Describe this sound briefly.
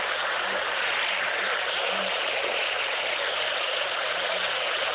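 Steady rushing noise of water at a river dam, mixed with wind, as picked up by a handheld recorder.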